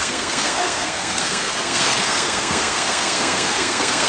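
Fast-flowing floodwater rushing past people wading and pushing a small boat: a steady, even wash of water noise.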